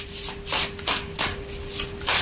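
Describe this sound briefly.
A tarot deck being shuffled by hand.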